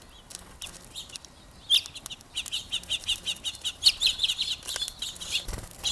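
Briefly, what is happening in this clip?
House finches chirping in fast runs of high notes at a seed feeder, with wing flutters and sharp clicks as birds land and scuffle on the feeder.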